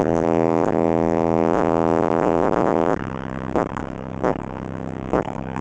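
Car-audio subwoofer playing a loud, steady bass tone that fills the car cabin and distorts, cutting off suddenly about two and a half seconds in, followed by a few short knocks.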